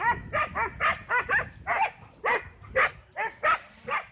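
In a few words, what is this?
dog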